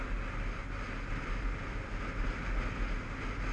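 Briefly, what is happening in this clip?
Motorcycle ridden at road speed, heard from a camera on the bike.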